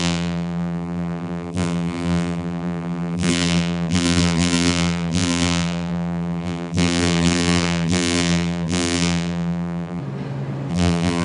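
Lincoln Power MIG 200 MIG welder laying short tack welds on steel key stock bars: about a dozen bursts of arc, each roughly half a second long, in three clusters. A steady low hum runs underneath.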